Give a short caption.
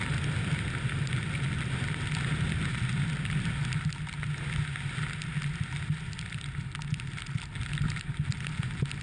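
Snowboard sliding and carving over fresh snow, with wind rushing over the action camera's microphone.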